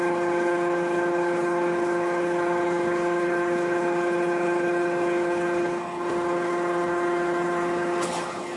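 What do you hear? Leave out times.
Hydraulic deep-drawing press running as its ram pushes a metal tube through a die: a steady hum made of several fixed tones.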